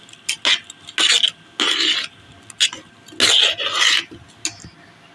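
Plastic spoon stirring fruit pieces into thick beaten yogurt in a metal pot, scraping against the pot's side and bottom. A series of irregular short scraping strokes that stop about four and a half seconds in.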